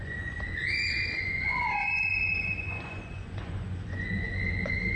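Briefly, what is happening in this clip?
Baby monkey crying with high, whistle-like calls.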